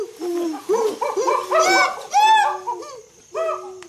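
Chimpanzee pant-hoot: a series of hoo calls that quicken and climb in pitch to loud, high climax calls about two seconds in, then fall back to lower hoots. A steady high insect drone runs underneath.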